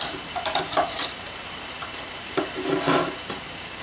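Light clicks and taps of rubber bands and fingers on the clear plastic pegs of a Rainbow Loom as bands are stretched over them, a few sharp ticks in the first second or so, then softer handling noise.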